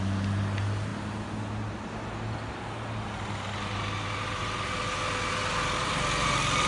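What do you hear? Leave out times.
A motor vehicle engine pulling away.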